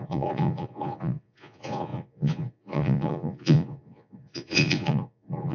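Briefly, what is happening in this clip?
Six-jaw scroll lathe chuck being cranked with its chuck key in short strokes: a quick, irregular run of metal clicks and scraping grinds as the freshly oiled scroll drives the jaws inward. It is the first turn after reassembly, still a little stiff.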